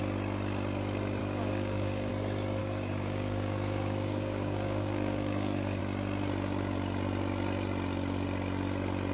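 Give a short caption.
New Holland tractor's diesel engine running steadily under heavy load while it drags a disc harrow through soft soil.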